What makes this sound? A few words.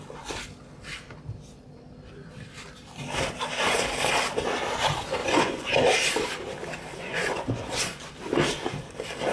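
fabric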